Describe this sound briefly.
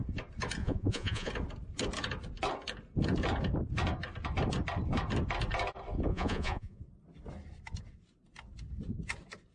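Hand tools on a garden tractor's belt pulleys and idler: irregular sharp metallic clicks and knocks in quick runs.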